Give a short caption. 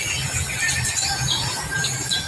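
Outdoor ambience of birds chirping and a rooster crowing.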